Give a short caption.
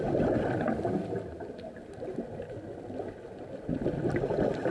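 A scuba diver's exhaled bubbles gurgle out of the regulator underwater.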